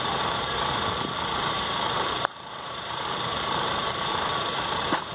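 Two sharp knocks about two and a half seconds apart over a steady rushing background noise; the later knock fits a cricket bat striking the ball.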